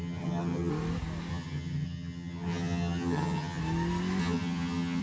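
Maruti Suzuki Swift's petrol engine revving as the car is driven through deep mud: the revs sag, climb again from about three seconds in, and ease off near the end.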